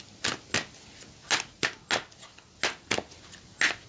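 Tarot cards being shuffled by hand: a string of sharp, irregular clicks and slaps, several a second.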